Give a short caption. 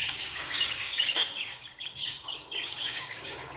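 Budgerigar chattering and warbling: a fast, near-continuous run of high chirps and squawks.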